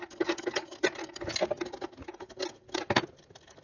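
Quick small metallic clicks and scratching as the table-stop screw and its nut under an Atika BS 205-2 band saw's table are turned by hand, with one sharper click about three seconds in.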